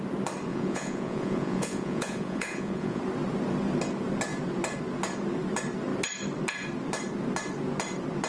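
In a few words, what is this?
hammer on anvil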